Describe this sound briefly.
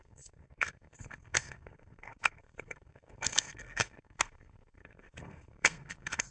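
Hard plastic puzzle-ball pieces clicking, knocking and scraping against each other as they are pushed and snapped into place, with irregular clicks and a few sharper snaps.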